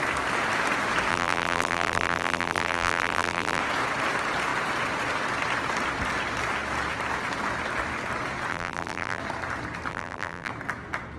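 Large crowd applauding steadily; the applause thins out over the last couple of seconds and ends in a few scattered claps.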